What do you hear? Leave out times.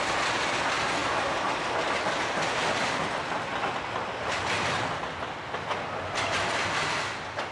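Double-stack intermodal freight train rolling past at speed: a steady rush of steel wheels on rail.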